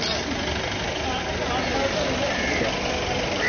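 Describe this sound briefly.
Busy market background: voices talking in the background over a steady low engine rumble. A handful of sharp knocks, as of a blade or fish striking the wooden cutting table, stand out.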